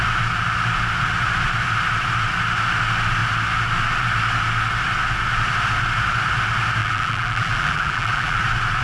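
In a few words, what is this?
car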